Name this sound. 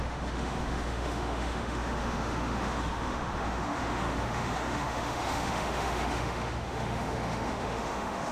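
vehicle engine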